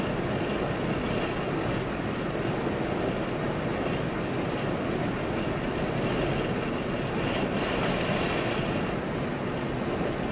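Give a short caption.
Steady tyre and wind noise of a car driving along a paved road, with no breaks or sudden events.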